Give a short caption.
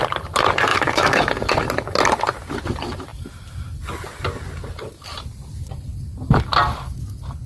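Snail sour soup boiling hard in a wok while a ladle stirs it, scraping and clinking against the pan.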